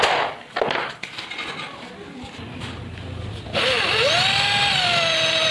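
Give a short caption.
Electric hand drill boring holes through a thin steel plate.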